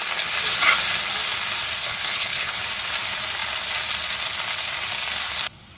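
Chopped okra, onion and green chillies sizzling as they fry in oil in a pan, stirred with a metal spatula at the start. The sizzle cuts off suddenly about five and a half seconds in, leaving only a faint background hiss.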